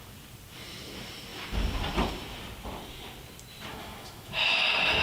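A group of people taking a deep breath together: a long breath in, then a louder breath out starting about four and a half seconds in.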